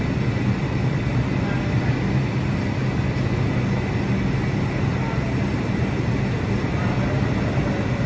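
Subway train standing at the platform with its doors open: a steady low hum and rumble from the stopped car's equipment, with a faint steady high whine above it.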